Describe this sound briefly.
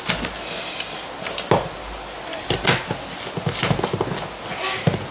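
Sharp clicks, taps and knocks of a plastic personal-blender cup being handled: the cup is filled with roasted cherry tomatoes and its blade lid is screwed on before blending. About a dozen knocks are spread irregularly through it.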